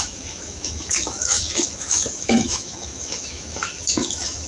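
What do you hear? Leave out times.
Close-miked mouth sounds of someone chewing veg paneer momo: irregular soft smacks and clicks, a few louder ones scattered through.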